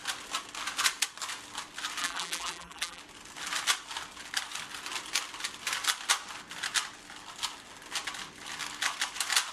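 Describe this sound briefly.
Several Rubik's Cubes being turned rapidly at the same time in a speed-solving race: a dense, continuous stream of plastic clicking as the cube layers are twisted.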